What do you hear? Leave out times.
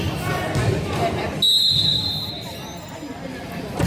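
A volleyball rally in a gym: the ball is struck sharply several times, with players and spectators calling out and cheering between the hits, echoing in the hall.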